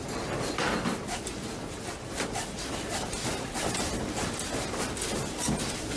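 A room rattling in a strong earthquake: sliding fusuma doors and fittings clattering and knocking continuously, with a louder knock about a second in.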